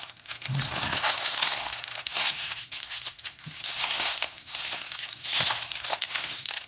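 Small plastic bags of diamond-painting drills crinkling as they are handled and gathered up, an irregular crackly rustle in fits and starts with short pauses.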